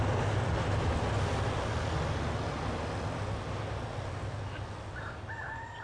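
Low steady rumble of a distant diesel locomotive with some wind noise, fading out. A few short bird chirps come in about four and a half seconds in.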